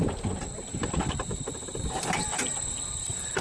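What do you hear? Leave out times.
Golf cart moving over rough ground: a low, uneven rumble with a few sharp clicks and rattles, and a faint steady high whine underneath.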